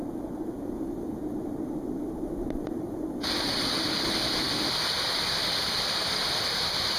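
Rushing water of a small waterfall pouring over rocks, dull and muffled at first, with two sharp knocks close together about two and a half seconds in. A little later the sound changes abruptly to a brighter, hissier rush of water cascading down a narrow gorge.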